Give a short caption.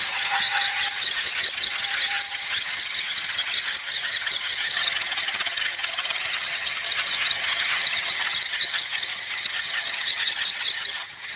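Battery-powered Thomas & Friends TrackMaster toy trains running: a steady whirring and rattling of small motors and wheels.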